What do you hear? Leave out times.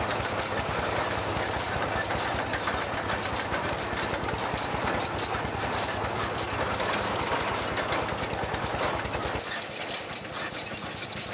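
A DT-20 tractor's single-cylinder diesel engine runs with a rapid, steady knock, under the clatter of the self-loading hay wagon's pickup and feed working as it takes up hay.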